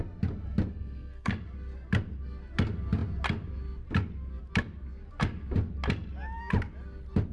St. Osyth Bosing Day Morris Dancers